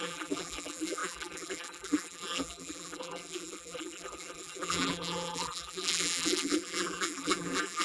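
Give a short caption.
Water running from an outdoor faucet over a plastic chicken waterer as it is rinsed and scrubbed by hand.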